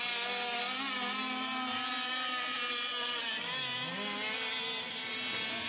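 Several radio-controlled racing boats running flat out across the water, their small motors making an overlapping high buzz. About four seconds in, one motor's pitch dips and climbs again as it backs off and speeds up.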